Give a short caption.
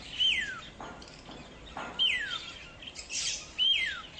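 Caged pet parrots, mainly cockatiels, calling.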